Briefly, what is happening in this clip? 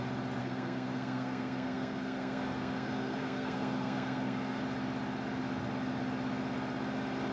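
1970s Bobcat 610 skid steer's gas engine running after a hard cold start.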